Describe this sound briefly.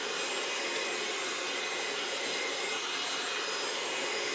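Loftek cordless handheld car vacuum running steadily with its brush attachment over carpet, sucking up cracker crumbs and grass bits.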